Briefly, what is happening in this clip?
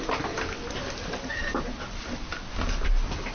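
Hands scooping and pressing coarse, wood-chippy potting compost around a dahlia tuber in a plastic crate: soft rustling and scraping in two main bursts, with a single sharp click in between.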